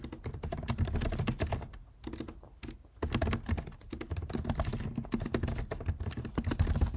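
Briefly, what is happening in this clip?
Typing on a computer keyboard: runs of rapid key clicks broken by short pauses, with a few louder single key strikes.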